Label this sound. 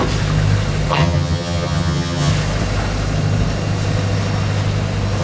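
motor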